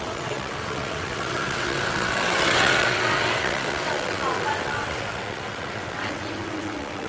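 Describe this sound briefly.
A motorbike passing close by.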